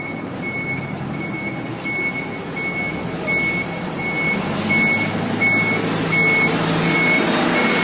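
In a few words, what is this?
reversing alarm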